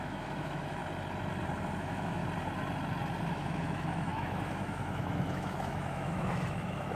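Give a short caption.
Tractor diesel engine running steadily under load as it drives a rotary tiller through flooded paddy mud.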